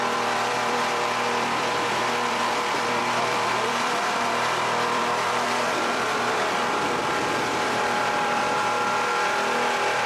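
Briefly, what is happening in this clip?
A passenger speedboat's engines running steadily at cruising speed, a constant drone over the hiss of rushing water and wind.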